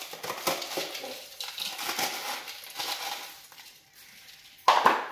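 Frozen spinach leaves rustling and crunching as they are shaken and pulled out of a plastic container into a mixing bowl. A single sharp knock near the end is the loudest sound.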